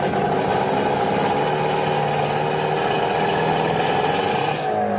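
Car engines running steadily, with the pitch dropping about four and a half seconds in.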